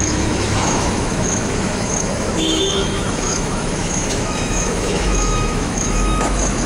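Cricket chirping steadily at about two chirps a second over an even background hiss, with a brief pitched sound about two and a half seconds in.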